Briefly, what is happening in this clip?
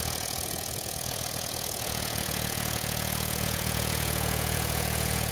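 Old farm tractors on half-tracks driving through deep snow. First one tractor engine runs steadily under load, with a strong low drone.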